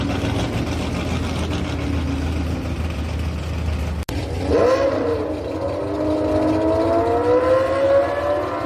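Car engine at a drag-racing test-and-tune: a steady loud rumble, then after a sudden brief cutout a little under halfway, an engine revs up and accelerates, its pitch climbing steadily, dipping briefly near the end and rising again.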